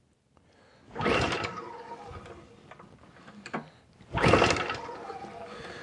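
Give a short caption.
Exmark Commercial 30 push mower's Kawasaki FJ180 engine being pull-started cold on choke after sitting all winter.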